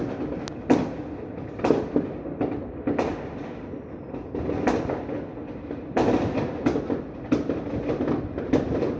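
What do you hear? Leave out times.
Fireworks and firecrackers going off all over a city: a dense, irregular barrage of bangs and crackling with no pause.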